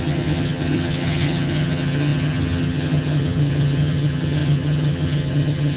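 Steady low rumble of a rail bike's wheels rolling along steel rails, with a lasting low hum.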